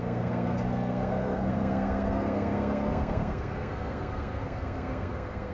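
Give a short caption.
Ford Mustang convertible's engine accelerating hard, heard from the open cabin over steady wind and road noise.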